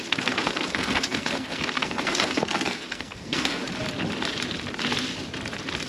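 Mountain bike rolling fast down a rough dirt trail: tyres crunching over dirt and rocks, the bike clattering and rattling over the bumps, with wind on the helmet-camera microphone. The noise briefly eases about three seconds in.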